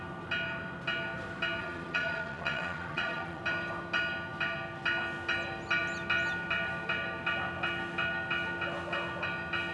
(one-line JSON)
{"title": "Ayaviri, Puno, Perú Catedral Bells", "date": "2009-01-26 07:49:00", "description": "SOundscape bye ACM", "latitude": "-14.88", "longitude": "-70.59", "altitude": "3918", "timezone": "America/Lima"}